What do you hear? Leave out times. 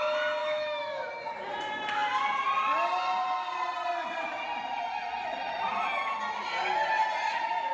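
A group of people singing and shouting together in many overlapping voices, loud.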